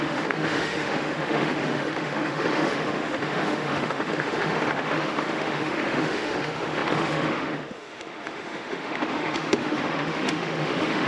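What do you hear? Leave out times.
Fat bike's wide tyres rolling over a packed snow trail: a steady rolling noise with a low hum and fine crackle.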